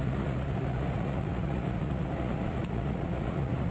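Steady in-cabin driving noise of a 1997 Geo Metro, engine running and tyres on a wet road, with no change in pitch or level.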